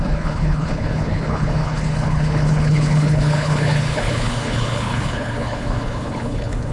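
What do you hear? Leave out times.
Znetix RC racing powerboat running at speed past the listener.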